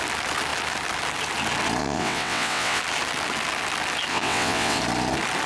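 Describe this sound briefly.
Truck engine idling under a steady hiss of rain.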